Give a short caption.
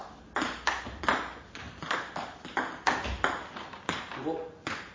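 Table tennis rally.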